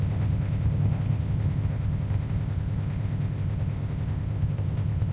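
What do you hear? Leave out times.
Side-by-side UTV engine idling close by, a steady low drone, with the hiss of a rushing creek behind it.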